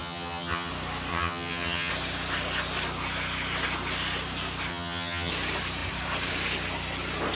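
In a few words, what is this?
pressure washer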